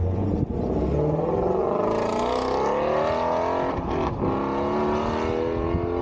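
Ford Mustang Shelby GT350R's 5.2-litre flat-plane-crank V8 accelerating hard past and away, revs climbing. A short break about three and a half seconds in marks a gear change, and the revs climb again after it.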